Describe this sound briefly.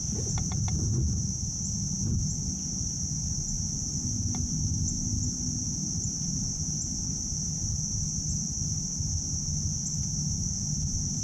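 Steady high-pitched insect chorus, with scattered low knocks and handling noise close by, loudest in a few short spells.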